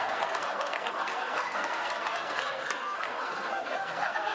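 Studio audience laughing, many voices overlapping in a long, steady wave of laughter.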